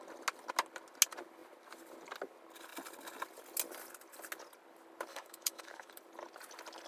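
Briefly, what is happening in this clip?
Guinea pigs moving about their cage.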